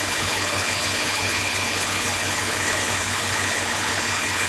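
Electric stand mixer running at full speed, whisking egg whites: a steady motor whirr with a low hum and a faint high whine.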